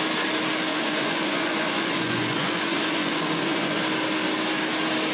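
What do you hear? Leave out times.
A fan-driven blower running steadily.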